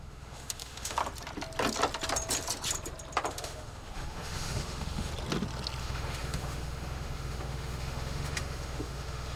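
Steady low wind rumble on the microphone with water noise around a small fiberglass boat, broken between about a half and three seconds in by a series of sharp knocks and clatters of gear being handled on the deck.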